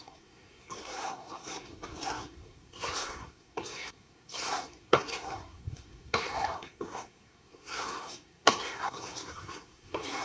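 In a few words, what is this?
stirring spatula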